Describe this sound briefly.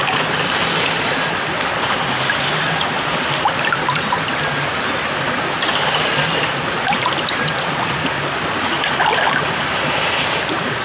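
Water of a small forest stream trickling and splashing steadily, with a few brief sharper clicks scattered through.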